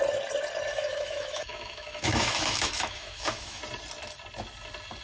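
Clicks and rustling of small kitchen items being handled: a plastic cone dripper set on a ceramic mug and a packet crinkled as its contents are tipped into the paper filter, loudest as a short cluster of clicks a little over two seconds in, with a few lighter ticks after.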